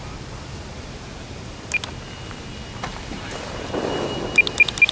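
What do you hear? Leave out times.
Electric ducted fan of a large RC jet running at about half throttle.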